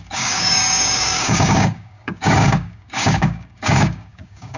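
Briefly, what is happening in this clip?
Cordless drill driving screws up into the underside of a desk. It runs in short squeezes of the trigger.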